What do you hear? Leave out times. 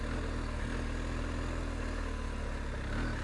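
BMW R 1250 GS's boxer-twin engine running steadily at low speed on a gravel track, heard from on the bike as a continuous low rumble.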